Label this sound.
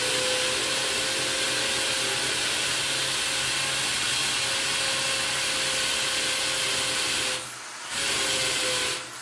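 electric drill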